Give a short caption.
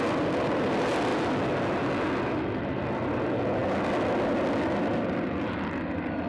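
Avro Vulcan B2 XH558's four Olympus turbojets at high power as the delta bomber climbs steeply away just after takeoff, undercarriage still down: a loud, steady jet roar.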